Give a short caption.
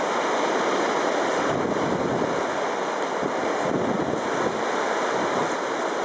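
Steady wash of small waves breaking on a pebble beach, mixed with wind rumbling on the microphone.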